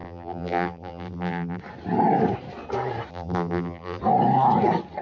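A Rottweiler and a German Shepherd play-fighting, growling in rough bursts that are loudest about two seconds in and again about four seconds in. A brief sharp sound comes at the very start.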